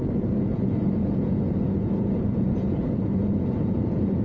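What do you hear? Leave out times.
Aircraft engines droning steadily, heard from inside the passenger cabin, with a constant low hum underneath.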